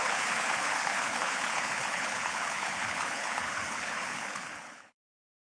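Large audience applauding steadily, fading out about four and a half seconds in.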